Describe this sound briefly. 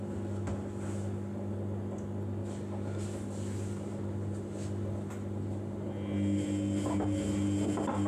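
Samsung front-loading washing machine in its wash cycle.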